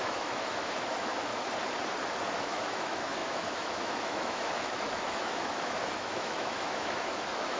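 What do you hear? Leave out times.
Waterfall pouring into a pool: a steady, even rush of falling water that doesn't change.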